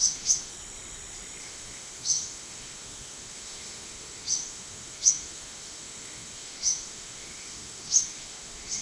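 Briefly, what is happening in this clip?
Natural outdoor ambience: a steady high-pitched insect hum.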